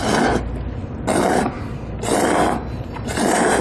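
A person slurping cold mul-naengmyeon noodles from a bowl: four loud slurps, about one a second.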